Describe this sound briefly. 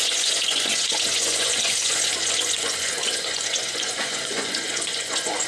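Mustard seeds and urad dal sizzling in hot oil, the hiss slowly fading, with a few sharp pops as the seeds crackle.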